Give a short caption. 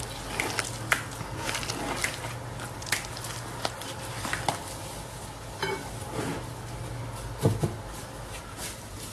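Silicone spatula stirring and folding a thick semolina batter in a glass bowl: soft wet scraping, with scattered light taps of the spatula against the glass.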